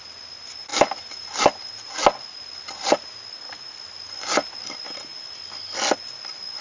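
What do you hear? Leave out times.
Steel cleaver chopping fresh ginger on a wooden cutting board.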